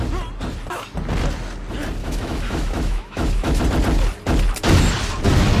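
Gunfire from a TV drama's fight scene: grunting from a struggle over a pistol, then a series of sharp shots, loudest in the last second and a half.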